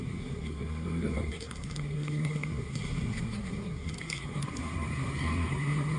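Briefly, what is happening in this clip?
Ford Focus RS engine heard from inside the cabin, driven hard on track.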